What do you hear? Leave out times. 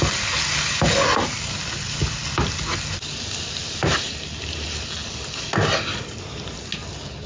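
Knife knocking on a wooden cutting board in sparse, irregular strokes, about twenty quiet knocks and taps over a faint hiss.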